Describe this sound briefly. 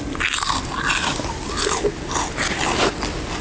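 Loud, exaggerated crunching and chewing of food.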